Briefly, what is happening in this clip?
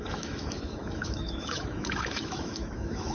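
Water splashing.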